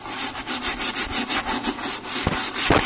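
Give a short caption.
Steel wool scourer scrubbing the metal inside an air fryer's cooking chamber, a continuous scratchy rubbing in repeated strokes.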